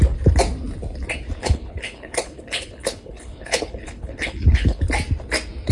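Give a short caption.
A tiger sucking milk from a bottle.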